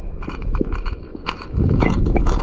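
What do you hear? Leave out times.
Sea water heard through an underwater camera held just below the surface: a muffled low rumble of moving water with irregular clicks and scrapes.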